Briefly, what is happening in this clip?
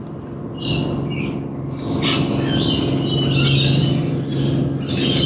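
Birds chirping and calling over a steady low hum, with scattered sharp clicks and knocks from plastic epoxy dispenser pumps being pressed and jugs being handled.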